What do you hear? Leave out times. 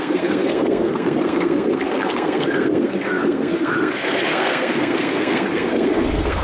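Sea water sloshing and lapping against the rocks, with wind on the microphone.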